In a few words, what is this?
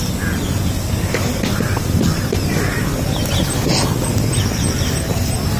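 ambience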